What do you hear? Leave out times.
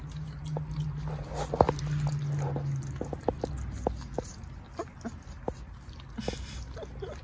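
Four-week-old puppies gnawing raw meaty bones: a run of short, sharp clicks and crunches of small teeth on bone.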